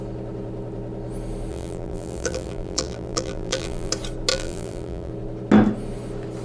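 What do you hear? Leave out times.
Metal utensils clinking and scraping against a stainless mixing bowl and a mesh sieve as crêpe batter is poured and worked through the strainer.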